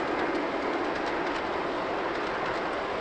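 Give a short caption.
G-scale model train rolling past on its 45 mm track, a steady running rumble with light clicking from the wheels on the rails.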